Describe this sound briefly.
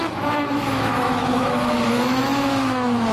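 Drift car engines revving hard, the pitch climbing and dropping again and again as the driver works the throttle, with tyre squeal.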